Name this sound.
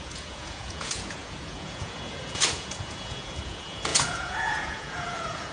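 towel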